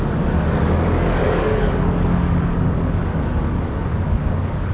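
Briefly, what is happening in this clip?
Street traffic: a steady low engine rumble with vehicles passing by.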